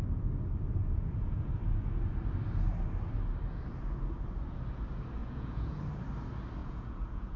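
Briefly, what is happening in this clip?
Toyota Camry XV80 2.5 hybrid on the move, with a steady low road and drive rumble.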